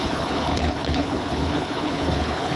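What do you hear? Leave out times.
Steady wind rush buffeting an action camera's microphone on a road bike moving at about 40 km/h, mixed with tyre noise on the road. A few sharp clicks stand out over it.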